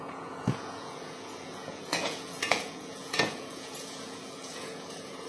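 Metal kitchen utensils and pots clanking four or five times, sharp knocks about a second apart, over a steady hiss.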